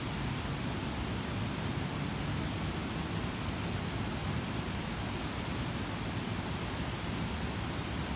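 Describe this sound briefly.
Water cascading down the many tiers of a stepped concrete fountain pool, a steady, unbroken rush of falling and splashing water.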